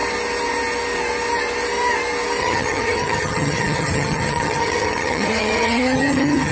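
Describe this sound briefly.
KitchenAid bowl-lift stand mixer running steadily with a constant motor whine as it mixes pasta dough, under an uneven lower rumble that swells and fades.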